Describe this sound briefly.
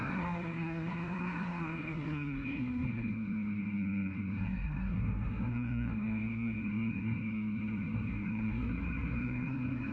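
YCF 125cc four-stroke pit bike engine at race pace, heard on board.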